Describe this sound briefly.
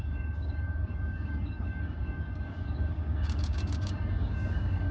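A diesel freight locomotive approaching.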